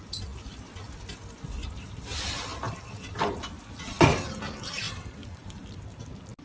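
Round metal baking tray handled on an oven's wire rack: a few light knocks, then a louder metallic clunk about four seconds in as it is gripped and pulled out, with soft hissing around it.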